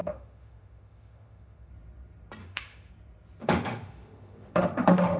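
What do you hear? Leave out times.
Pool balls on an English eight-ball table: sharp clacks of the cue tip and cue ball striking the red and yellow balls.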